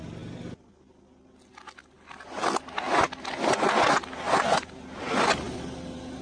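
Water balloons bursting under a rolling car tyre: a run of sharp bursts and crackling splashes between about two and a half and five and a half seconds in. Before that, a low steady hum cuts off suddenly about half a second in.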